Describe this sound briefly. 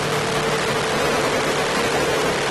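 P-51 Mustang's Merlin V-12 engine running on the ground with its propeller turning, a loud steady drone.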